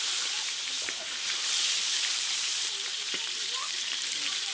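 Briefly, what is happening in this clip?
Whole tilapia sizzling as they shallow-fry in hot oil in a wide metal karahi, a steady high hiss.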